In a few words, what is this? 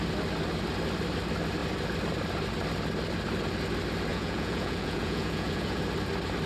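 aircraft engine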